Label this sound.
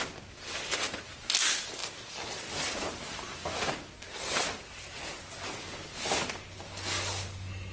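martial arts uniform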